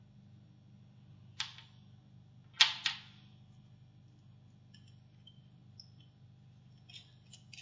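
Metal parts of a spray gun clicking and tapping together as they are handled and fitted during reassembly: a sharp click, a louder double click about a second later, then a few light ticks near the end, over a faint steady hum.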